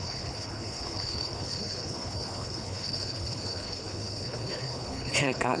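Crickets chirping outdoors at dusk in a steady, high-pitched chorus.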